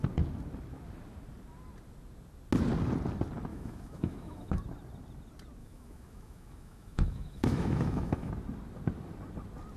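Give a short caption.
Aerial firework shells bursting one after another.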